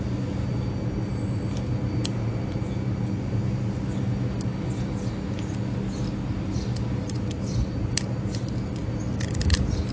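Small metallic clicks of split-ring pliers and a steel split ring against a bottle cap rim: a single click about two seconds in and a quick cluster of clicks near the end. Under them runs a steady low hum.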